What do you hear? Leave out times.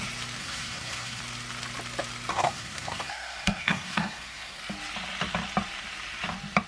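Chopped kimchi and mushrooms frying in olive oil in a white frying pan, a steady sizzle.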